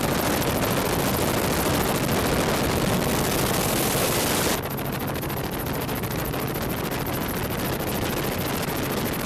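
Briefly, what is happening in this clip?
Helicopter noise with heavy wind buffeting on the microphone from aerial filming: a loud, dense rush with a fast rattle.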